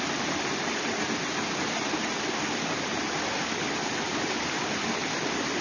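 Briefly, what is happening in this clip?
Small waterfall cascading over boulders: a steady rush of water.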